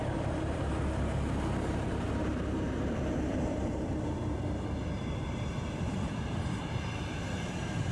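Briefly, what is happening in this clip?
ChME3 diesel shunting locomotive's six-cylinder diesel engine running as it passes, growing louder as it nears.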